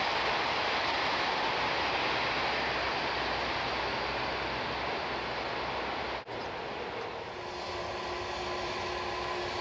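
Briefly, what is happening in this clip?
Freight train rolling past on the rails.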